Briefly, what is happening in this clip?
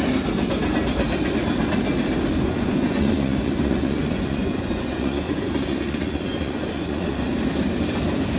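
Freight train cars rolling steadily past at a level crossing: a continuous rumble of steel wheels on the rails with clacking over the rail joints.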